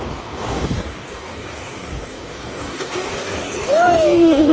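Shallow ocean surf washing in at the shoreline. About four seconds in, a person's drawn-out, wavering voice rises over it and is the loudest sound.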